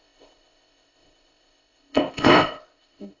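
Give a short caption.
Small stencil brush scrubbing paint onto fabric through a stencil, a faint scratchy brushing that comes and goes.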